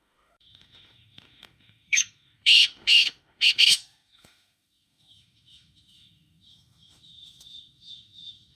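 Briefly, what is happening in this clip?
Black francolins calling.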